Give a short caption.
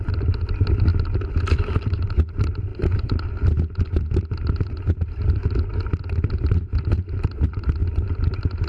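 Wind rumbling on an action camera's microphone on a moving mountain bike, with frequent rattles and knocks from the bike jolting over a rough dirt singletrack.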